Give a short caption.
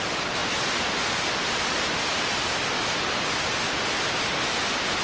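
Steady, even hiss from the blank end of an old home-movie recording being played back, with no other sound in it.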